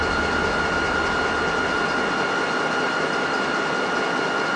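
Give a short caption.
Diesel locomotives, among them an EMD GP38-2, rolling slowly past with a steady engine rumble and a continuous high-pitched whine.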